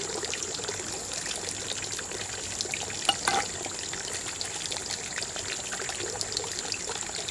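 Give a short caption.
Running water of a small stream flowing steadily.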